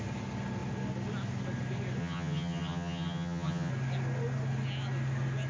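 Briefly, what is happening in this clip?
Fire engines' diesel engines running steadily, a loud low drone, with people talking in the background.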